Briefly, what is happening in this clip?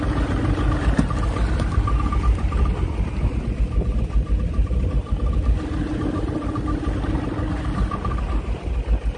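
Outboard motor of a small fishing boat running steadily under way, with a constant engine drone over water and hull noise.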